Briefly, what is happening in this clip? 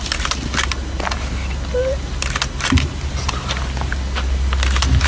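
Camera shutters clicking in scattered quick bursts from several cameras, over a low steady hum.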